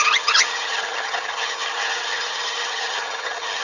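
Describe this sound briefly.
Leafy vegetable stems being snapped and stripped by hand.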